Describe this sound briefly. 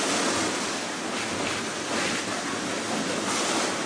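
Constant rush of water and wind heard inside the cabin of an IMOCA 60 racing yacht under way at sea, the hull noise swelling and easing a little.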